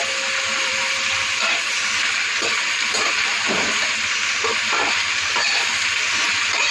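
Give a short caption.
Chopped vegetables sizzling in hot oil in a kadai as they are sautéed together, with a spatula stirring and scraping them, its steady hiss broken by frequent short clicks against the pan.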